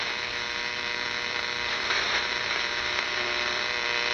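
Shortwave receiver audio from a WWII BC-454B tuned across a noisy 3–6 MHz band on AM: a steady hiss of band noise and atmospheric static with a hum and several steady whistling tones.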